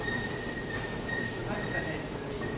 wien iii. - wien-mitte s-bahn rolltreppe
wien-mitte s-bahn rolltreppe